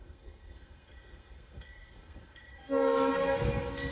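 Diesel locomotive's air horn sounding one blast of about a second, a chord of several steady tones, about three seconds in, over the low rumble of the locomotive working at low speed.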